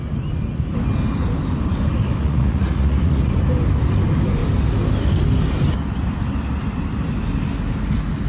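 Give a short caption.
Outdoor park ambience.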